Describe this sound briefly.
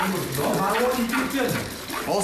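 Streams of milk squirting into a galvanized steel bucket as a cow is milked by hand, with people talking quietly throughout.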